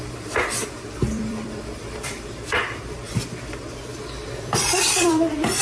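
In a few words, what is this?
knife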